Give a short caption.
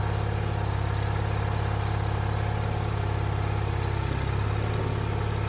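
Ingersoll garden tractor engine running steadily while the front loader hooks and lifts the bucket.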